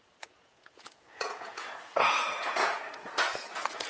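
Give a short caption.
Close handling noise.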